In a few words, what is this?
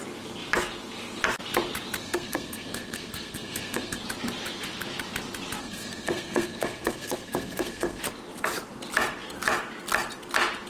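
knife chopping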